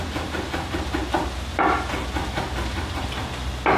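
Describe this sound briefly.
Chef's knife chopping green onions and water chestnuts on a wooden cutting board: a quick, steady run of light chops with a few louder knocks, over a faint sizzle of ground turkey frying in a pan.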